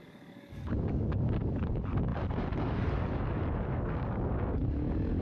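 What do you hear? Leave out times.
Motorcycle engine and road noise recorded on helmet cameras across three separate ride clips.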